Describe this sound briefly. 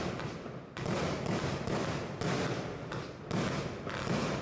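A 75-shot fireworks compound cake firing.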